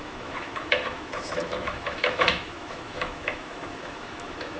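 Irregular light clicks and taps from hands working at the fittings of an open electric shower unit, most of them bunched between about one and three seconds in.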